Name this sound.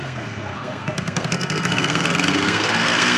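snowmobile engine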